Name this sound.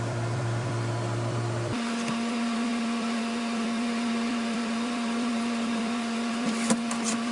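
machine hum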